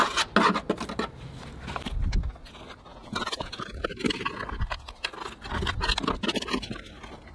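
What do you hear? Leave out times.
Dry leaves and debris being scraped and rustled out of a car's blocked water-drain channel by hand, with scattered crackles and scrapes.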